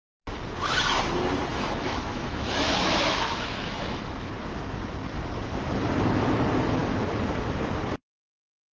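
Steady rushing noise with short rustles about a half and two and a half seconds in. It starts and stops abruptly, cutting to dead silence near the end.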